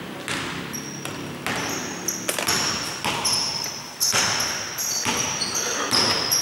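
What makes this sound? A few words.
basketball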